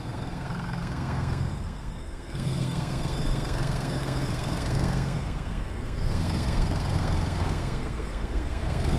Milan, Borgogna Str, construction
morning walk around Milan, construction works, street ambience
Milan, Italy, 23 April 2010, 07:39